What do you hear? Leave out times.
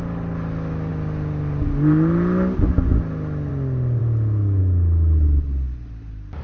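Land Rover Defender P400's 3.0-litre turbocharged inline-six running through a QuickSilver performance exhaust with active valves.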